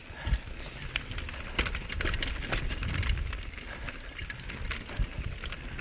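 Mountain bike riding fast down a rocky gravel trail: tyres crunching over stones and the bike rattling with many sharp knocks, over a low rumble of wind on the microphone.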